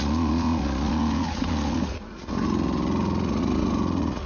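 Beta 200RR two-stroke dirt bike engine running under a blipping throttle, its pitch wavering up and down. It dips briefly about two seconds in, then runs steadier before dropping away right at the end.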